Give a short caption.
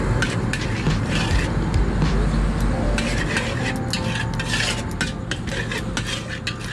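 Metal spatula scraping and clattering rapidly against an aluminium wok while egg and beef are stir-fried, over a steady low rumble.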